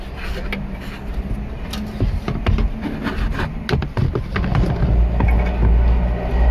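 Hands pushing wiring and connectors back into the plastic dashboard cavity of a Mazda CX-9, making scattered plastic clicks and knocks. A low rumble runs through the last couple of seconds.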